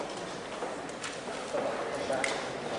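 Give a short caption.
A man speaking, lecturing through a handheld microphone, with a few short clicks in the room.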